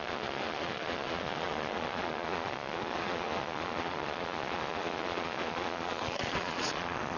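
Steady wind rushing over the microphone outdoors, with a few short faint ticks near the end.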